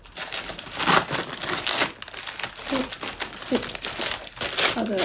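Paper wrapping being torn and crumpled by hand as a small present is unwrapped, in irregular rustling bursts, loudest at the start and again near the end.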